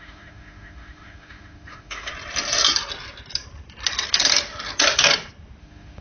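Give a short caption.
A marble rolling through a plastic building-block marble run, spinning in funnels and running along curved track, with rattling clatters as it drops from piece to piece.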